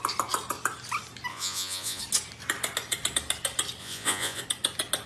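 Pomeranian puppy giving short high squeaks and whimpers over rapid clicking, several ticks a second.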